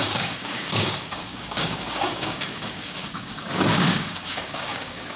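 A few sharp thuds and slaps of aikido throws and breakfalls on foam mats, the loudest and longest about three and a half seconds in.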